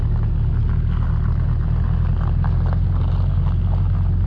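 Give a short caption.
Off-road vehicle's engine running steadily while driving a rough track, heard from the vehicle.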